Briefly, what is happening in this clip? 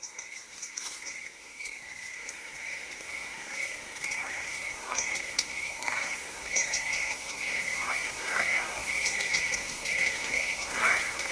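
Night chorus of pond frogs calling irregularly over a steady, pulsing high trill of crickets, with scattered high chirps.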